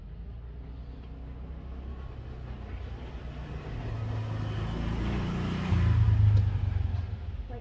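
A motor vehicle passing by, its low engine rumble building steadily, loudest about six seconds in, then fading away.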